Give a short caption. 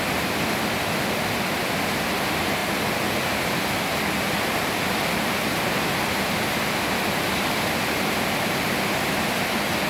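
Steady rain falling on trees and foliage, an even, unbroken rush of rain.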